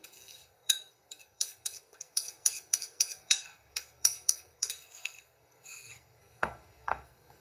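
Metal spoon clicking and scraping against a bowl as mayonnaise paste is scooped out onto a slice of bread: a quick run of light clinks, then two heavier knocks near the end.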